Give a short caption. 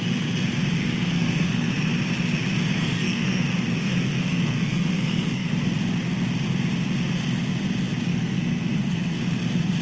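Steady low rumble and hiss of road traffic on wet pavement.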